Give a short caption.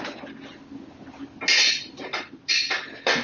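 Clicks, knocks and scraping from a Canon imageRunner 3570 copier as a screwdriver works at its fixing (fuser) assembly and the unit is worked loose and drawn out of the machine.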